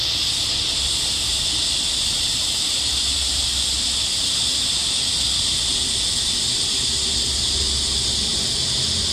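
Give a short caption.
Steady, high-pitched chorus of insects.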